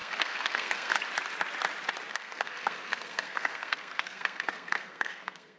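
Audience applauding in a hall, dense clapping that dies away near the end.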